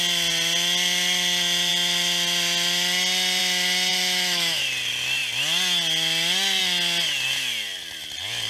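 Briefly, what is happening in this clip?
Husqvarna 560 XP two-stroke chainsaw cutting a face notch into a spruce trunk. The engine revs up under load as the chain bites and eases off again and again, with long stretches held at steady full revs.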